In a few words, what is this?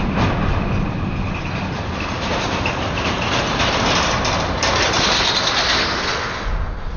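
diesel locomotive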